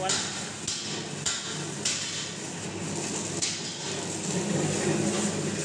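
Hammering, four sharp knocks a little over half a second apart and then one more about a second and a half later, over a steady low hum.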